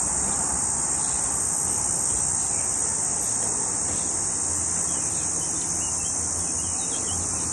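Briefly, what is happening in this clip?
Insect chorus: a steady, high-pitched, unbroken chirring over faint low background noise.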